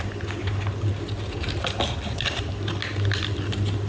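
Folded paper being handled and pressed with the fingers: quiet, scattered crinkles and ticks as a glued paper strip is pressed onto a paper model, with a few sharper ticks about two to three seconds in.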